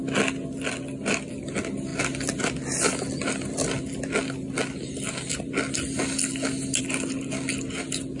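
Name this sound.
chewing chips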